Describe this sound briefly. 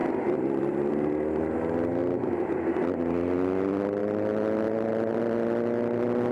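Motorcycle engine running while riding.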